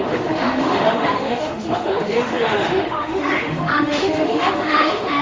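Overlapping chatter of children's voices, several people talking at once with no single clear voice.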